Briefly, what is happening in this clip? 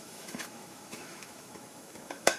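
Workshop handling noise: a metal dowelling jig and quick clamps clicking and rattling as they are fitted onto a pine board, with a few louder knocks. Later, light rubbing and knocks as doweled pine boards are handled and pushed together into a mitre joint.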